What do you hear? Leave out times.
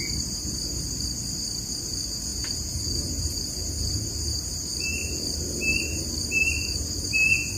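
Steady night chorus of crickets, with an unidentified call over it.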